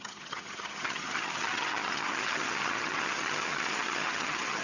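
Large audience applauding, swelling over the first second or two and then holding steady.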